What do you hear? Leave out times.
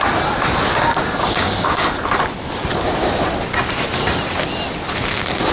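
Light, irregular clicks and ticks of an aluminium fork top cap being threaded by hand onto a Yamaha MT-07's front fork tube.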